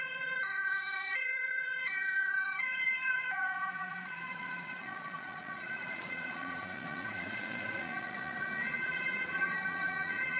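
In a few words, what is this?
siren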